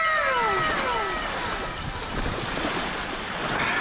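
Wind buffeting the microphone over the steady wash of the sea. A high, falling, whistle-like call glides down in pitch during the first second and a half.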